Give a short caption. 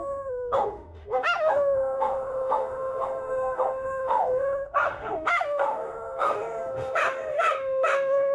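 Two dogs howling, yipping and barking along with a tornado siren. The siren holds one steady wailing pitch, and the dogs' short howls, each falling in pitch, come over it again and again.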